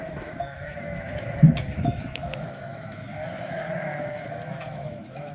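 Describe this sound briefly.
A flock of sheep bleating, many calls overlapping one another without a break.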